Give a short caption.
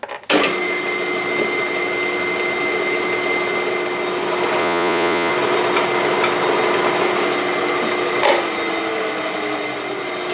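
Drill press running with a steady motor hum while a twist drill bores into steel round bar held in a drill press vise.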